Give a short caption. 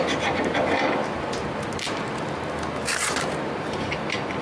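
Irregular metallic clicks, knocks and brief scrapes of a foot bracket, bolts and nuts being handled and fitted against a portable generator's metal frame.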